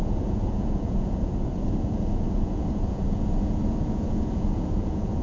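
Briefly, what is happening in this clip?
Car driving slowly on a residential road: steady low engine and tyre noise.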